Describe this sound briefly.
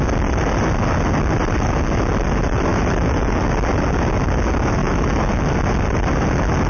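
Steady, loud wind rush over the microphone of a camera mounted outside a moving car, mixed with road and tyre noise, with no distinct engine note standing out.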